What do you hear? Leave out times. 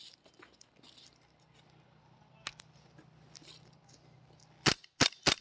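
Airsoft guns firing single sharp shots in irregular bursts: three in quick succession early, two lone shots.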